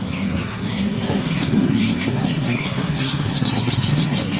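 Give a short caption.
Many caged small birds chirping busily, short high chirps overlapping throughout, over a steady low drone.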